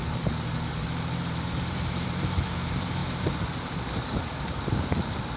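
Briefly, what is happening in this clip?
A vehicle's engine running at steady road speed, about 35 mph, with tyre and wind noise. Its low hum wavers slightly with the throttle, and there are a couple of faint knocks from bumps in the road.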